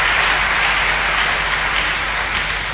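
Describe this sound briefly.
Congregation applauding, faint and slowly dying away.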